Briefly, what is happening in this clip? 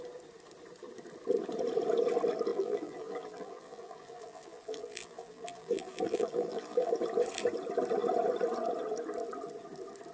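Scuba regulator breathing heard underwater: several long bubbling exhales.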